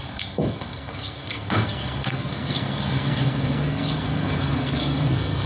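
Fingertips dimpling a round of raw bread dough on a floured cloth, with a few sharp taps (the loudest about a second and one and a half seconds in), over a steady low hum.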